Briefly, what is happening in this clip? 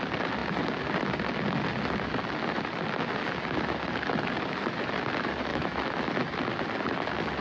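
Steady rain falling, with many distinct close drop hits among the even wash.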